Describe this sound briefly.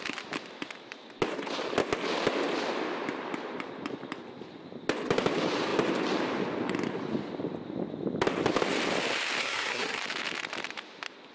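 A 500-gram, 30-shot consumer fireworks cake firing in a string of volleys. Each volley opens with sharp launch and burst reports.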